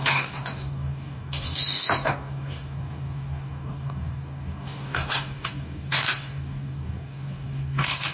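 Brass parts of a hand-press sev maker clinking and tapping as its cylinder and perforated disc are handled and fitted: scattered sharp metallic clicks in small clusters, about one and a half, five and a half and seven and a half seconds in.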